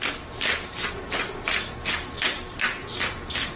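Hand-twisted pepper grinder grinding peppercorns: a quick, regular series of ratcheting clicks, about four a second.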